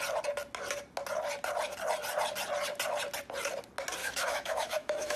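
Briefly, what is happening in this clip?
A metal spoon stirring thick custard in a saucepan, mixing in cocoa powder. It makes continuous rapid scraping strokes against the pot, with frequent sharp clicks where the spoon knocks the pan's sides.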